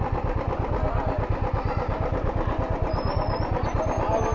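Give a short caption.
Motorcycle engine running at low revs, its exhaust beating in a steady, even rhythm.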